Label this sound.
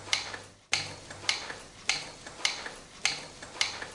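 ticking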